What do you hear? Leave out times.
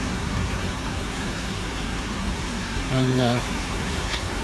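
Steady low mechanical hum, even in level, like a fan or ventilation running.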